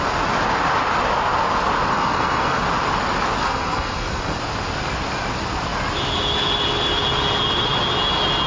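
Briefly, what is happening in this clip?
Steady city traffic noise with a heavy low rumble, swelling now and then as vehicles pass.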